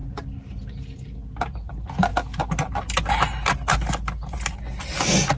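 Small close-range clicks and taps of eating and drinking at the table. They start about one and a half seconds in and go on irregularly, with one sharper knock about four seconds in and a soft hiss near the end.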